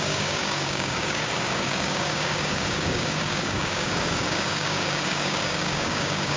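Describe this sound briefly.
DJI T40 agricultural drone's rotors running at flight power, a loud steady whir.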